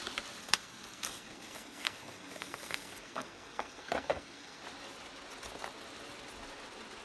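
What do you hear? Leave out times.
HO scale model train running on the layout track: steady running noise from the motor and wheels.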